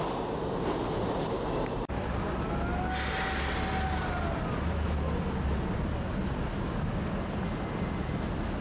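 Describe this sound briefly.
New York City subway train running past a station platform: a steady rumble with the clatter of wheels over rail joints.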